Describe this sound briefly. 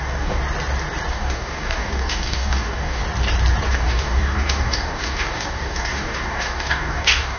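Pork and mushrooms sizzling on an electric griddle: a steady spattering hiss with frequent small pops and crackles.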